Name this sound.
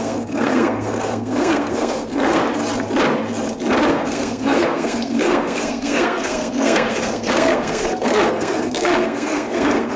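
hand saw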